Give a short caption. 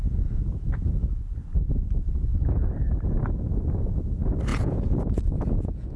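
Wind buffeting the camera microphone on an exposed summit: a loud, steady low rumble.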